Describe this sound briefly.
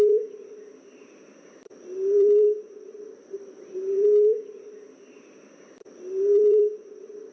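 Emerald dove calling: a long run of low, soft hooting notes repeated at an even pace, each note rising slightly in pitch, as played for luring the bird in.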